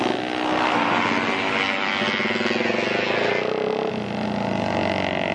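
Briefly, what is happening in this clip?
Racing motorcycle engine revving hard around a circuit, its pitch climbing and dropping again and again with gear changes and as the bike passes by and moves away.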